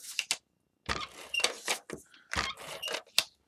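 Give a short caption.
Handheld tape runner being drawn across paper: scratchy rustling of tape and paper, broken by several sharp clicks and taps as the tool is pressed down and lifted.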